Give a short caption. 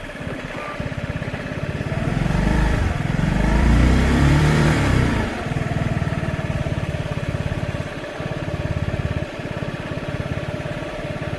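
Honda Giorno AF77's 50cc water-cooled four-stroke single-cylinder scooter engine running at low speed.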